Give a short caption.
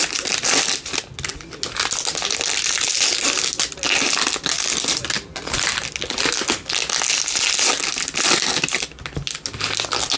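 Foil trading-card pack wrappers being torn open and crumpled by hand, with the cards slid out.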